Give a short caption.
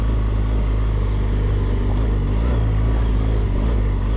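BMW GS adventure motorcycle's engine running at a steady road pace, with wind and tire noise over a bike-mounted camera.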